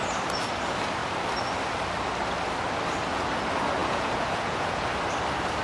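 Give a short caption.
Steady rush of a brook's running water, with a few faint, short high chirps over it.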